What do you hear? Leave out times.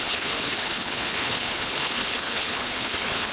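Lego Technic motor and gear train whirring as it tilts and rotates a model car body.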